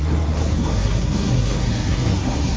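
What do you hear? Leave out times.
CSX freight train passing close by.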